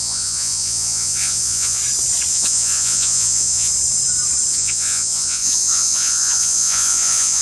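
Steady, shrill chorus of insects, crickets or cicadas, trilling without pause; a second, higher continuous trill joins in a little past the middle.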